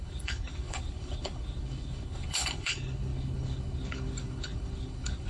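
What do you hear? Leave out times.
Scattered sharp metallic clicks and taps of a screwdriver working a homemade screw in a Coleman 508 stove's aluminium burner bowl; the screw will not start cleanly.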